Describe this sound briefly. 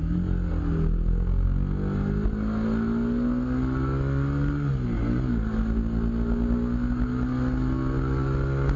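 Onboard sound of a Kawasaki Ninja 250SL's single-cylinder engine through an aftermarket Akrapovic exhaust with its silencer insert fitted, with wind rushing over the microphone.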